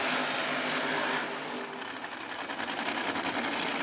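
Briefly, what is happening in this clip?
Very loud supercharged nitromethane V8 engines of drag-racing Funny Cars running at the starting line.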